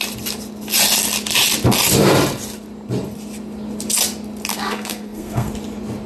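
Paper wrapper of an ice cream sandwich rustling and tearing as it is peeled off by hand, in several short bursts, loudest about one and a half to two and a half seconds in, over a faint steady hum.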